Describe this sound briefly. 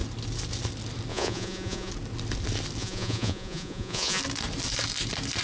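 Brown paper packaging being handled, torn open and crumpled by hand.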